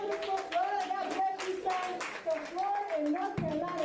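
A woman's voice through a microphone in long, drawn-out pitched phrases, with many handclaps striking along with it.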